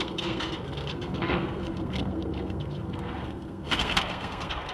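Collared turtledove cooing low from its nest box, with scattered small clicks and rustles and a brief louder rustle about four seconds in.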